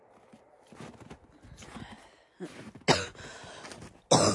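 A person coughing hard twice, about a second apart, near the end, after quieter scuffing in snow.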